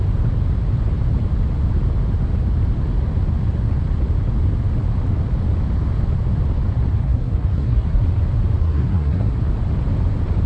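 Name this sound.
car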